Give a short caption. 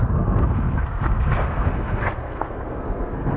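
Shallow seawater sloshing and splashing around legs as someone wades, with wind rumbling on the microphone.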